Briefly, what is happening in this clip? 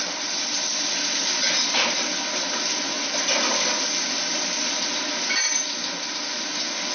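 Sliced onion sizzling in hot oil in a wok, stirred with a ladle that now and then scrapes and knocks against the pan.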